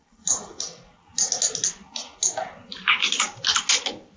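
Typing on a computer keyboard with mouse clicks: a scattered run of short, light taps, busiest about three to four seconds in.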